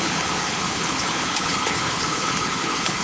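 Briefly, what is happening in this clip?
Truck engine idling steadily, with a few sharp ticks scattered through it.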